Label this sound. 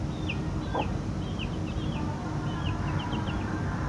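chick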